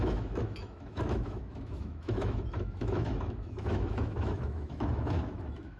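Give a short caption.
Garbage truck's diesel engine idling while a plastic wheeled cart is emptied into the carry can and tipped by the can's cart tipper, with repeated knocks and bangs of the cart and falling trash against the steel can.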